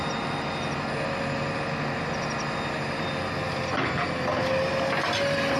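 JCB 3DX backhoe loader's diesel engine running steadily while the backhoe works. Sharp knocks come about three and a half seconds in and again around five seconds in, and a steady tone sets in after the first knock.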